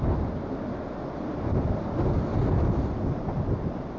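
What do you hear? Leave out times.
Storm wind buffeting the microphone in gusts as a low rumbling roar, over the rush of storm-surge waves washing across a flooded road.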